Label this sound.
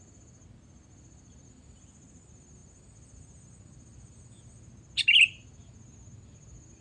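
bulbul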